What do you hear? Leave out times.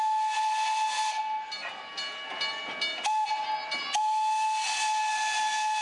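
Steam locomotive whistle blowing one steady note: a long blast, a short blast, another long blast.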